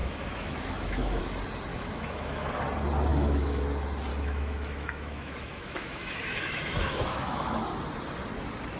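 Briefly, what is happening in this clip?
City street traffic: cars driving past on a wet, slushy road over a low steady rumble.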